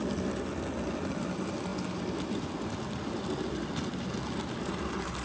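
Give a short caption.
00 gauge Hornby model locomotives running on the layout's track.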